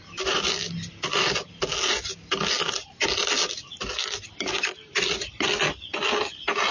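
Wooden pestle pounding and grinding coarse salt and red chilies in a stainless steel bowl: rhythmic scraping strokes against the metal, about two a second.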